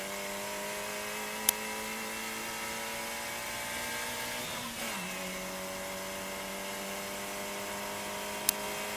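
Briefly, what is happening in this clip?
KTM X-Bow race car engine under hard acceleration, heard from inside the open cockpit.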